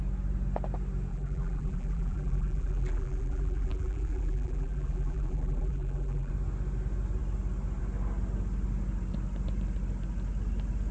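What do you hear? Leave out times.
2000 Chevrolet Corvette's 5.7-litre LS1 V8 idling steadily through an aftermarket Corsa exhaust, an even low rumble. A few faint clicks come and go over it.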